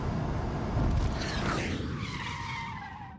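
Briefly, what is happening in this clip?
Road and wind noise inside a van's cabin while driving at highway speed, a steady rumble.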